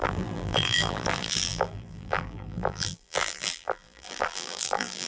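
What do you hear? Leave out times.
Irregular light taps, clicks and clinks of household items being handled and set down, including glass condiment bottles placed on a plastic turntable tray.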